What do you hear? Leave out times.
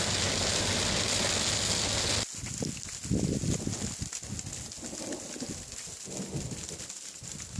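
Heavy rain hitting a car's windscreen and roof, heard from inside the car, with a steady low hum underneath.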